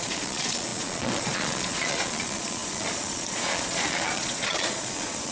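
A few sharp clicks of surgical instruments being handled and passed over a faint steady room hiss. One click comes about a second in, and a quick double click comes near the end.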